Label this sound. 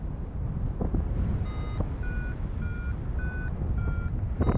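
variometer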